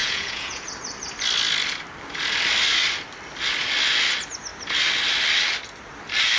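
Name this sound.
carabiner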